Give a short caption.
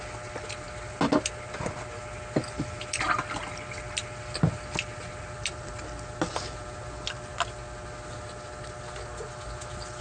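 Close-miked eating sounds of rice and sardines eaten by hand, with a drink from a glass and scattered sharp clicks and knocks.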